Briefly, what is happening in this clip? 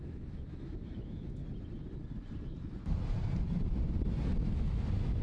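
Wind rumbling and buffeting on the microphone in open desert.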